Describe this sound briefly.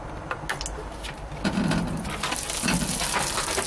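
Small sausages sizzling in oil in a frying pan on low heat, turned with wooden chopsticks that click and scrape against the pan.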